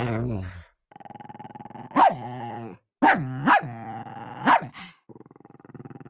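Dog growling, the growl fading out about half a second in, then a low growl running on under four sharp, loud barks in the middle.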